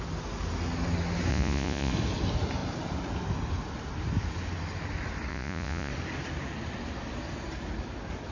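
A motor vehicle driving past on the street: its engine drone and tyre noise swell to a peak about one and a half seconds in, then slowly fade, over steady city traffic.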